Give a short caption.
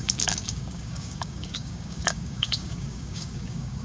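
A macaque chewing food close to the microphone.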